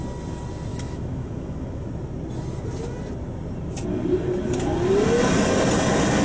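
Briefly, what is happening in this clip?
A car idling with a few scattered clicks.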